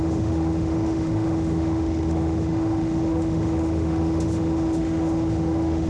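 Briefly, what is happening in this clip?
Cabin noise of a Boeing 737-800 in its climb after takeoff: the CFM56 turbofans' steady drone with a strong, constant hum over a low rumble that slowly swells and fades. Loud on the phone's microphone.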